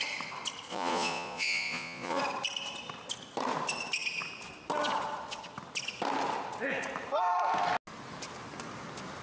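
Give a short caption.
Tennis rallies on an indoor hard court: repeated sharp impacts of the ball off racket strings and bouncing on the court, with short high squeaks of shoes on the court surface, over several points.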